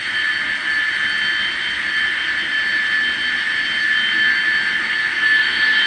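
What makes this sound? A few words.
model train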